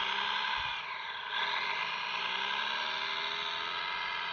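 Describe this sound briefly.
Radio-controlled model Caterpillar D9 bulldozer driving on crushed stone: a steady mechanical drive whine whose pitch rises and falls as it moves and pushes the gravel.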